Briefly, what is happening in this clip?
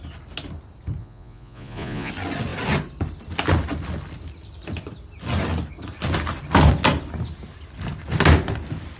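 Cardboard packing boxes being pulled open and handled.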